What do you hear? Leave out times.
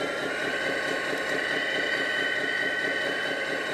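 Scale RC hydraulic excavator working.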